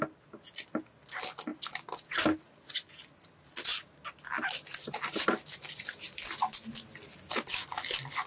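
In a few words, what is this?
plastic wrap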